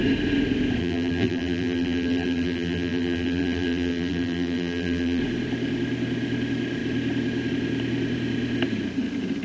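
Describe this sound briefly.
Onboard sound of a Mygale Formula 4 car's 1.6-litre Ford EcoBoost turbo four-cylinder running at low revs in first gear, crawling at low speed through the pit lane.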